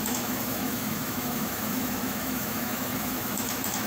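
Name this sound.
computer mouse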